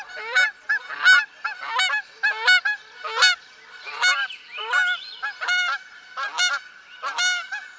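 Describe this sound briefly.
A flock of geese honking.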